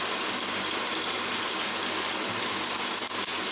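Hot cooking oil sizzling steadily in a frying pan, with a few faint ticks near the end.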